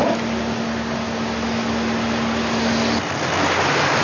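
A research ship's machinery running with a steady hum on one tone, over a low wash of noise. The hum stops about three seconds in and a hissing noise swells up.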